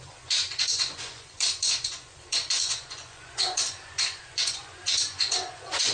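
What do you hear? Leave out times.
Cupboard doors rattling and knocking in quick irregular clusters of clicks as kittens paw and pull at them. A plastic child lock across the knobs holds the doors shut, so they only jiggle against it.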